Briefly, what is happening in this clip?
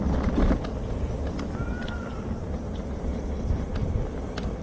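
Outdoor city street ambience: a steady low rumble of road traffic.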